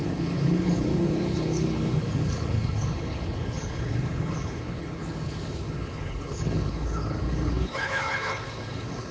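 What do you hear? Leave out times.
Urban street traffic: a steady rumble of passing cars.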